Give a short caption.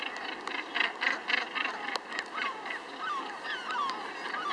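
Northern gannet colony calling: many short, harsh calls overlapping in a continuous chorus.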